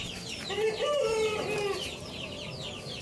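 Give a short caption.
Chickens.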